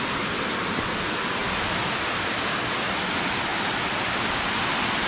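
Steady rush of falling water from a small waterfall.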